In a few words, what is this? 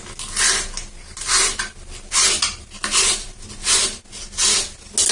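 knife chopping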